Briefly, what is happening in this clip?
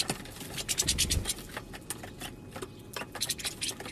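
A flock of European goldfinches busy at a feeder close to the microphone: scratchy, crackling bursts of fluttering and twittering.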